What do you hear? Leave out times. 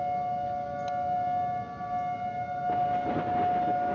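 Outdoor warning siren sounding a steady chord of tones that holds its pitch while its loudness slowly swells and fades.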